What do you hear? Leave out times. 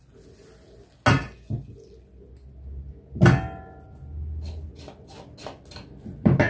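Kitchenware being handled: four sharp clanks of pots, dishes or utensils, two of them ringing briefly like metal, with lighter clicks and knocks between.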